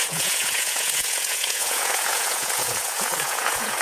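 Pork ribs frying in hot oil in a cauldron over a wood fire: a steady sizzling hiss.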